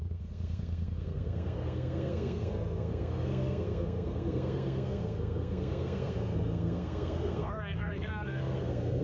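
Polaris RZR side-by-side's engine working under load up a steep, rutted dirt climb, its revs rising and falling as the driver works the throttle. A short rising whoop sounds about seven and a half seconds in.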